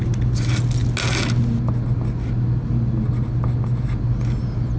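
Pen writing on paper: scattered scratching strokes, the loudest about a second in, over a low steady hum.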